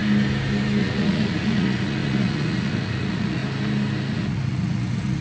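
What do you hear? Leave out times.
Lawn mower engine running at a steady drone.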